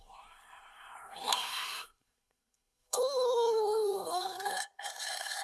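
A person's voice making drawn-out wailing, moaning noises in imitation of a shark: three long calls, the loudest starting about three seconds in and sliding slowly down in pitch, the last held steadier and higher.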